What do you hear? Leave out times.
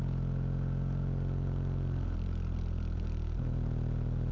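Motorcycle engine running under way, its pitch shifting slowly with speed.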